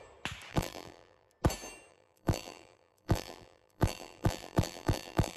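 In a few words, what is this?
pistol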